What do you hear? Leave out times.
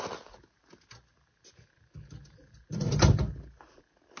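A heavy tent bag being dragged and handled in the snow.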